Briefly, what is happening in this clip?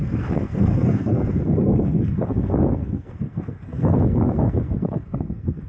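Loud rumbling and rustling noise on the microphone in uneven swells, from the camera being carried and rubbed while its holder moves in the dark.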